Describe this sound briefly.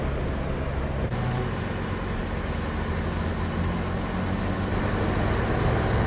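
Engine of a small old car running steadily as it drives, with road noise.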